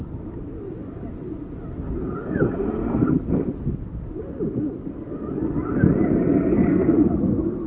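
Wind noise on the microphone, uneven and growing louder in the last couple of seconds, with a few short, faint rising chirps.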